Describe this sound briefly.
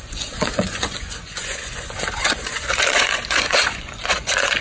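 Irregular metal clicks, taps and scrapes of a screwdriver working on the wiring in an air-conditioner condenser's control box.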